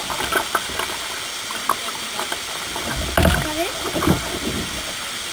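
A kayak being paddled with a double-bladed paddle: blade strokes dipping and splashing in the water, heard from the bow of the boat. There is one sharp knock about three seconds in.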